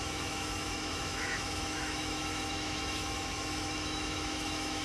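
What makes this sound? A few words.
hum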